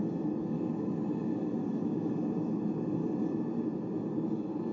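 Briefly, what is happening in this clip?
Propane melting furnace burner running loud and steady while it melts bronze.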